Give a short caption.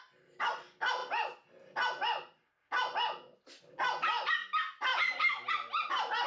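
Shih Tzu puppies barking in short separate yaps.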